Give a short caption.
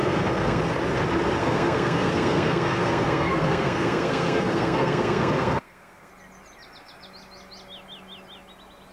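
Steam locomotive Flying Scotsman, an LNER A3 Pacific, heard on board while running: a loud, steady rumble and rattle of wheels, rails and locomotive, with two brief clicks.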